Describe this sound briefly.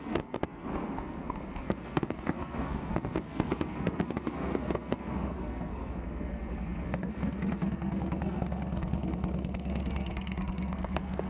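Fireworks display finale: aerial shells bursting in rapid, near-continuous bangs and crackles.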